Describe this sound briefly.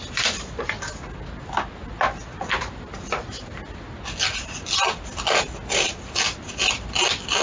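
Paper being worked by hand for collage: irregular crisp snips and rustles.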